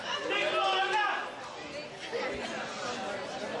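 Only speech: several people talking and chattering at once.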